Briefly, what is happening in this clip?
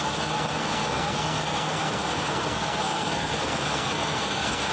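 Caterpillar diesel engine of a Sullivan 750 portable air compressor running steadily, a loud, even drone.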